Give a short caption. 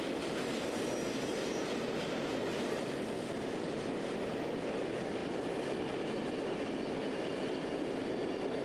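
Freight train wagons rolling past over the rails with a steady rumble. Faint, brief wheel squeals come through now and then.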